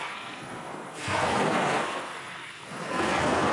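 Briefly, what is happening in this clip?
Sea waves breaking and washing ashore.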